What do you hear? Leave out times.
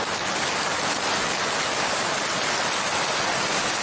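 Steady rain falling: an even, unbroken hiss with no thunder or other sounds in it.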